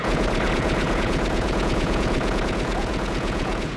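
Long continuous burst of Thompson submachine gun (tommy gun) fire. The shots come so fast that they run together, and the burst stops just before the end.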